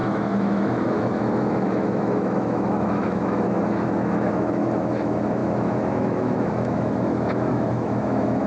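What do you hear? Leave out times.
Several NASCAR-style stock cars running at speed, their V8 engines a loud, steady drone with the pitch drifting as the cars come by.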